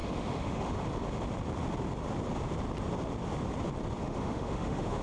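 Steady wind rush buffeting the microphone of a camera riding on a moving motorcycle, with the bike's road and engine noise mixed in underneath.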